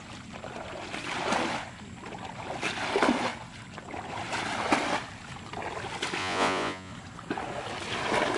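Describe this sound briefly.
Plastic bucket bailing muddy water by hand.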